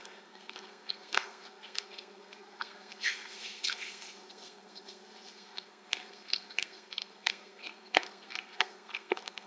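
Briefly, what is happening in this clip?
Close-miked chewing of spicy stir-fried pork cartilage (odolppyeo).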